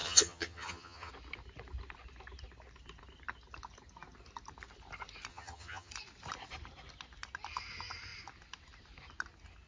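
Puppy panting softly, with scattered faint clicks and rustles.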